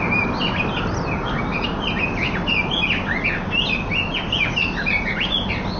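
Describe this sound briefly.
Small birds chirping and twittering in a busy, overlapping chorus.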